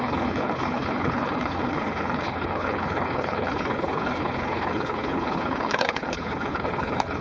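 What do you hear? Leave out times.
PTO-driven screw log splitter turned by a running tractor, a steady mechanical drone, as its spinning threaded cone bores into logs, with wood splintering and four sharp cracks as the logs split apart.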